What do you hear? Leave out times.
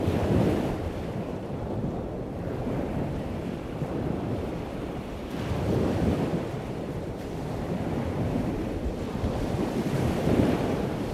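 Sea water rushing and splashing past a moving sailboat's hull and wake, with wind buffeting the microphone.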